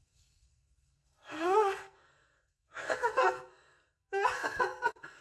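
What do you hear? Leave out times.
A person's voice in four wordless exclamations, each with its pitch sliding up and down.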